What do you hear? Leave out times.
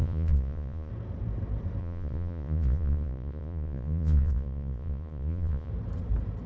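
Car cabin noise while driving slowly up a narrow mountain road: a steady low rumble of engine and tyres, with scattered short knocks and bumps.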